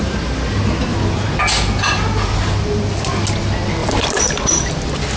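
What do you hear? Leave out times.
Scattered light clicks and taps of a red-eared slider's claws and shell scrabbling on a hard plastic ramp.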